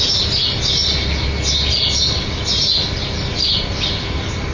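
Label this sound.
bird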